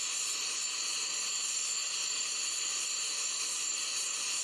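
Handheld gas torch flame burning with a steady hiss while it heats cast iron to red heat for brazing.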